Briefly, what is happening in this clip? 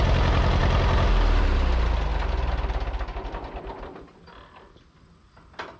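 Allis-Chalmers WD tractor's four-cylinder engine running with a fast, even low pulse. The owner says it runs poorly and the engine needs replacing.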